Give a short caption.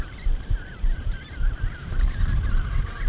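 Emperor penguin colony calling: a dense, continuous chorus of many overlapping trumpeting calls, with low rumbling thuds underneath.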